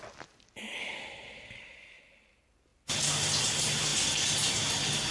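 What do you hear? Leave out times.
A few soft rustles and a quieter fading sound.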